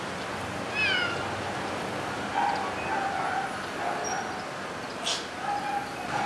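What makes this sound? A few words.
cat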